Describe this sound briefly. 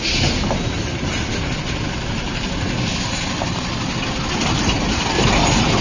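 Heavily loaded Ashok Leyland lorry's diesel engine labouring as it climbs slowly past, with a few short air-brake hisses. It gets louder as the truck comes close.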